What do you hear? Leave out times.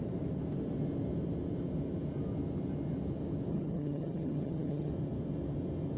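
Embraer E195's turbofan engines heard from inside the cabin, spooling up for takeoff.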